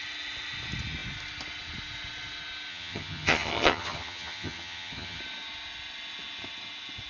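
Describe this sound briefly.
Electric rack-and-pinion log splitter.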